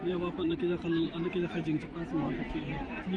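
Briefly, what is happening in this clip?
Crowd chatter: many people talking at once.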